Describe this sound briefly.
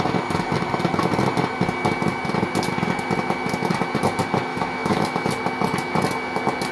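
Popcorn maker running with a steady motor hum while kernels pop in many sharp cracks.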